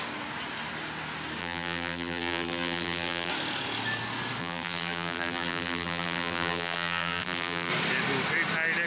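Road traffic at night: car and motorbike engines passing, with people's voices in the background, some talk near the end.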